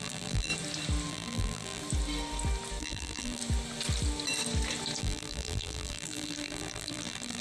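Lauki kofta balls deep-frying in hot oil in a metal kadhai on medium flame, sizzling steadily, while a metal ladle gently stirs and turns them, its frequent clicks and scrapes against the pan sounding through the sizzle.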